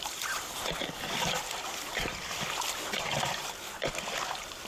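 Sharp splashes and knocks, about six of them roughly a second apart, from people wading in a creek and working a log-and-brush clog at a culvert with long-handled tools, over the faint sound of flowing creek water.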